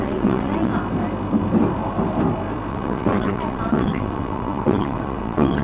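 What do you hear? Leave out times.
Blackpool tram running along its track, heard from inside the car: a steady rumble with a few sharp clicks from the wheels on the rails.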